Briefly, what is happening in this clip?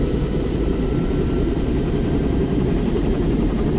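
Helicopter engine and rotor running on the ground, heard from the cabin, the pitch slowly rising as the rotor spools up before lift-off.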